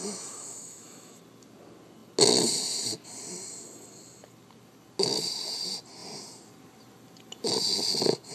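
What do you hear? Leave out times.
A sleeping bulldog snoring.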